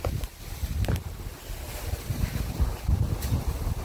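Wind rumbling on a phone microphone, uneven and low, with a few faint knocks.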